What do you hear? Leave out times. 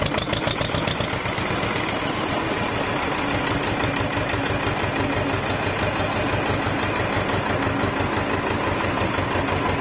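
Ursus C-328 tractor's two-cylinder air-cooled diesel engine running at low, steady revs as the tractor is driven slowly, with an even beat of firing pulses.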